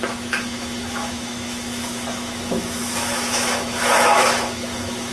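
Scrapbook page being turned by hand: a soft rubbing rustle of the stiff album page lasting about a second, near the end, after a couple of faint clicks. Otherwise near silence with a steady low hum.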